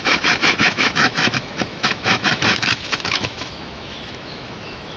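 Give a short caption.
Hand-held bushcraft frame saw with a metal-tube frame cutting through a branch. It starts with slower strokes.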